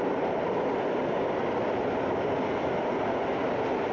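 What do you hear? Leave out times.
Long intermodal freight train rolling past, with a steady, loud rumble of wheels on rail. It is pulled by two electric locomotives, a Siemens ES64F4 and a Vectron, and its wagons carry lorry semi-trailers.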